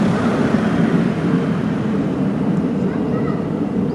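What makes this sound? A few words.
engine rumble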